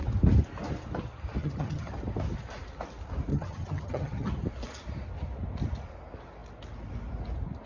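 Footsteps hurrying down a flight of outdoor stairs: a quick, uneven run of footfalls, loudest at the start and trailing off near the end.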